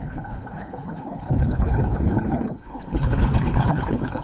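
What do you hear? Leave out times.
Scuba diver breathing underwater through a regulator.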